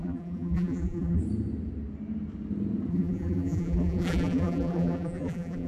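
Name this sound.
basketball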